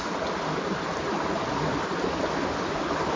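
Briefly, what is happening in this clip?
Shallow rocky river flowing: a steady rush of running water.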